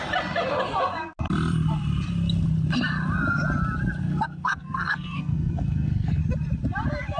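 Short snatches of voices over a steady low rumble. The sound cuts out abruptly about a second in, and a different low steady rumble takes over.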